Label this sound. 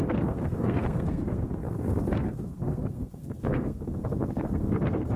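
donkey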